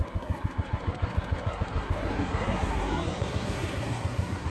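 Motorcycle engine running while riding, a fast, even low beat of exhaust pulses under the rush of passing air.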